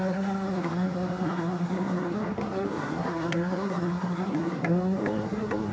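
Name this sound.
race car engine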